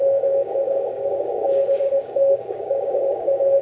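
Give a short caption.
Morse code (CW) from the other station coming through a ham radio transceiver: a single tone of about 600 Hz keyed in a steady run of dots and dashes, over a band of hiss around the tone.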